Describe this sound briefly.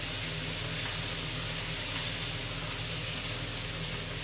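Sea bream sizzling on a hot ridged grill pan over a gas burner: a steady hiss, with a steady low hum underneath.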